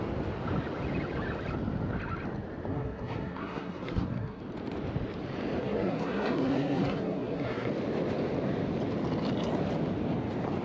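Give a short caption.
Ocean surf breaking on a cobble beach, with wind buffeting the microphone.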